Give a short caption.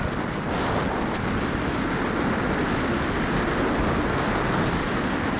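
Onboard sound of an RC model airplane in flight: heavy wind rush on the microphone mixed with the propeller and motor running.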